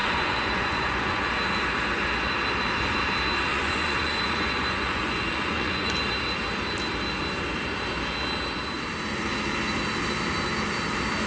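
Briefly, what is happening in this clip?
Twin turboprop engines of an Embraer EMB-110 Bandeirante running as it taxis: a steady engine rush with a high, thin turbine whine.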